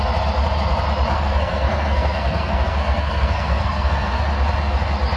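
HO scale model trains running on the layout, with a steady low engine-like rumble under an even rushing.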